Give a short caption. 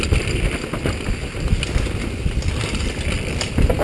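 Wind buffeting a helmet camera's microphone on a fast mountain-bike descent over a dirt trail, with the bike's rattles and knocks over rough ground.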